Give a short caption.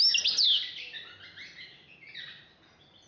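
European goldfinch singing.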